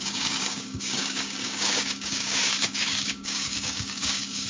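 Butter and juices sizzling and crackling around a whole fish as it cooks, a dense run of small pops over a steady hum, starting suddenly just after the start.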